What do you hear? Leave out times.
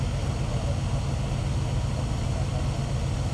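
Steady low rumble of idling engines.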